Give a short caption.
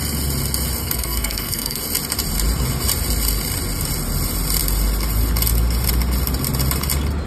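Electric arc welding on an excavator's steel track frame, building up worn metal: a steady frying crackle over a low hum.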